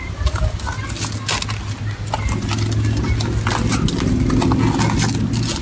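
Footsteps crunching on gravel, an irregular run of sharp steps. A low steady hum comes in about two and a half seconds in and fades shortly before the end.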